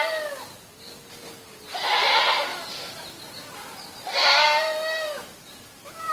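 Domestic cats yowling in a fight standoff: three long, wavering yowls about two and a half seconds apart, each about a second long, then a higher-pitched one starting near the end.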